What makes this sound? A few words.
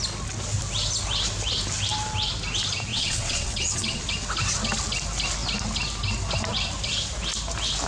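bird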